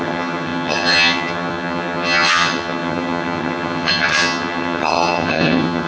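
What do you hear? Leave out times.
Steel spoon scraping and clinking against a non-stick pan as the last of the strained spinach soup is scraped out into a plastic strainer.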